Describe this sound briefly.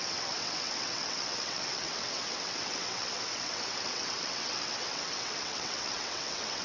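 Steady rushing noise like running water, with a steady high-pitched hiss above it, unchanging throughout.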